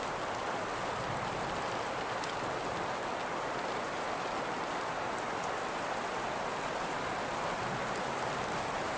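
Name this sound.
rain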